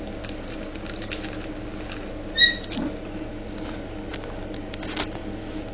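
Trading cards being handled: light scattered clicks and rustles of cardboard and pack wrappers over a steady low room hum, with one brief high chirp about two and a half seconds in.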